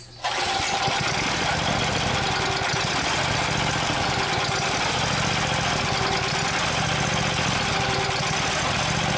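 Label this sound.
edger engine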